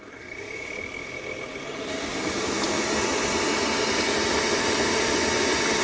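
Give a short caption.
Electric stand mixer running, beating butter, egg, sugar and baking powder for tart dough.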